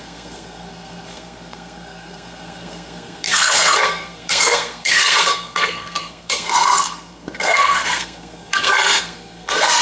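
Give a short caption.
A utensil scraping the last curry sauce out of a cooking pan into a dish: about ten quick, loud scrapes in a row.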